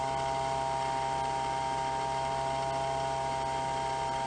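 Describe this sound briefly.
Steady electrical or motor hum with several steady whining tones over it, unchanging throughout.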